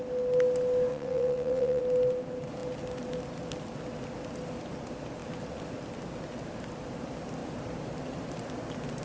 Trying to sleep in practically the same building where the foghorns are situated is rather stressful; I much preferred listening to the foghorns lonely tones from this distance, even if I did get a little wet.